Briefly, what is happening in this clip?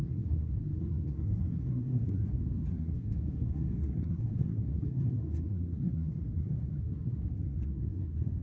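Boeing 777 takeoff heard from inside the passenger cabin: a steady, loud low rumble of the engines at takeoff power and the runway noise as the jet rolls down the runway and lifts off.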